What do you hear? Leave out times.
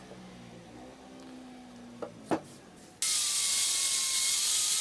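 A few light taps of wood being handled.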